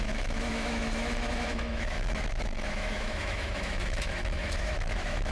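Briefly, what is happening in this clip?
Ford Escort Mk2 rally car with a Connaught Warrior 2.4 engine, heard from inside the cabin at full speed on gravel. The engine revs rise and fall repeatedly as the driver works through the sequential gearbox, over a constant rush of tyre and road noise with sharp ticks of stones hitting the car.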